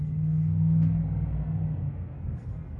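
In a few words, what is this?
engine rumble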